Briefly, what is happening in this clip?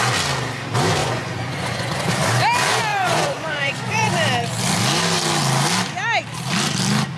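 Monster truck engine revving up and down over and over as the truck jumps and drives, with onlookers' voices and shouts over it.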